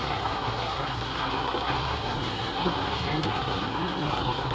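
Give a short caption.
Belarus 510 tractor's diesel engine running steadily while it works a front-end loader, lifting and tipping a bucket of dung.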